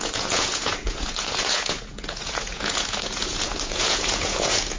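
Clear plastic bag crinkling as a folded T-shirt is pulled out of it by hand: a continuous run of irregular crackles.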